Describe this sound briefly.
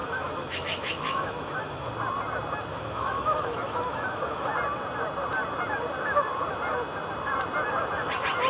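A large flock of Canada geese honking continuously, with many overlapping calls merging into a steady chorus.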